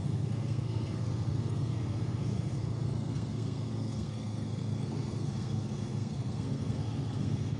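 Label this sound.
vehicle engine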